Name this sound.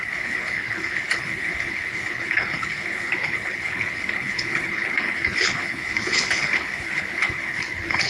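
rain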